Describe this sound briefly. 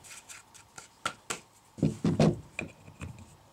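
Cordless drill boring into a block of MDF: a series of short high-pitched bursts on the trigger.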